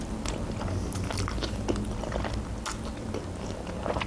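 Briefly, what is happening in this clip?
Close-up eating sounds of a person slurping flat green ribbon noodles into the mouth and chewing them.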